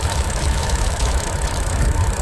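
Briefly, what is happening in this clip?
Bicycle rolling along a concrete path: a steady low rumble of tyres and wind, with scattered light clicks and rattles from the bike.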